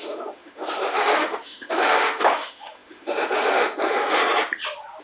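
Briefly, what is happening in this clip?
Scratch-off lottery ticket being scratched by hand.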